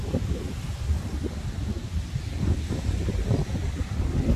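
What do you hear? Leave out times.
Sea breeze buffeting the microphone: a continuous, gusty low rumble.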